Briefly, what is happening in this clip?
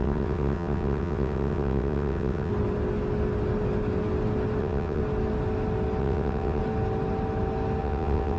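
Engine and road noise inside two twin-turbo V8 supercars, a Ferrari 488 GTB and a McLaren, pulling hard at well over 250 km/h in top gears, mixed together as a steady drone whose pitch rises slowly.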